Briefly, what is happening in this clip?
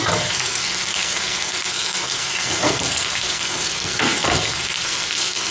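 Seasoned chicken drumsticks and breast pieces sizzling in hot oil in a ceramic-lined pot, browning over medium-high heat: a steady frying hiss with a few brief pops.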